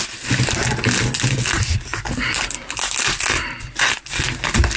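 Paper envelope with a very sticky adhesive seal being pulled and torn open by hand, the paper crinkling and ripping in irregular bursts.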